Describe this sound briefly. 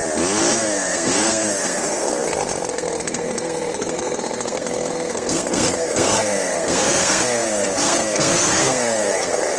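Vintage Stihl 07 two-stroke chainsaw, just started on choke, running steadily and revved up and down in three spells.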